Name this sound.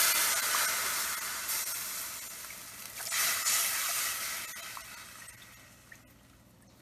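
water pouring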